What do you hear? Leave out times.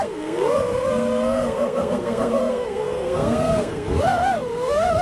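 FPV quadcopter's brushless motors and propellers whining, the pitch swooping up and down with the throttle.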